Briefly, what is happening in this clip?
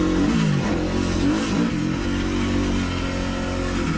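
Dirt bike engine revving up and down under way, its pitch repeatedly rising and falling with throttle and gear changes. The owner suspects a worn countershaft bearing in this bike.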